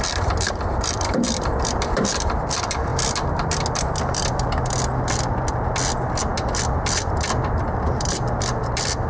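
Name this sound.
ratchet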